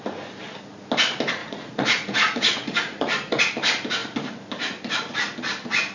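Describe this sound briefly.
Palette knife scraping and dabbing paint onto a stretched canvas in quick runs of short rasping strokes.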